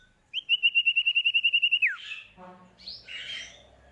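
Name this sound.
songbird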